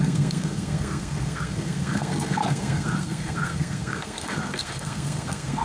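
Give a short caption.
A German Shepherd and a German Shepherd mix play-fighting.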